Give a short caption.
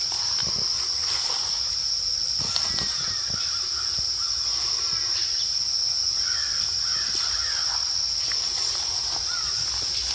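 Outdoor ambience.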